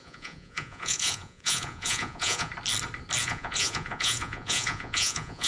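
Hand socket ratchet clicking as it is worked back and forth on a bolt. A few scattered clicks come first, then steady ratcheting strokes from about a second in, roughly two or three a second.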